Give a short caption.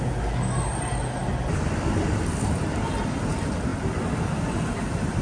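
Road traffic going by.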